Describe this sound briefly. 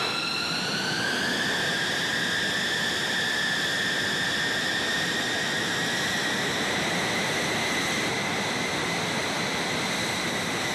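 B-2 Spirit stealth bomber's General Electric F118 turbofan jet engines running on the ground, a steady rush overlaid with a high whine.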